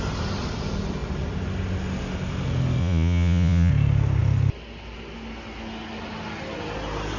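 A motor engine running with a low, steady rumble that grows louder about two and a half seconds in and cuts off abruptly about two seconds later. Quieter outdoor background with a faint low hum follows.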